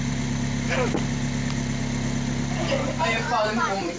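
Citroën Berlingo van's engine idling with a steady low hum, and a short sharp click about a second in.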